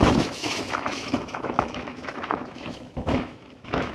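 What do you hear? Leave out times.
Mountain bike rolling over a rough dirt trail: tyre noise with irregular knocks and rattles from the bike.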